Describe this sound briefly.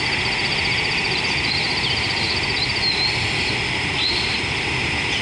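Outdoor bush ambience: a steady low rumble and a steady high-pitched whine.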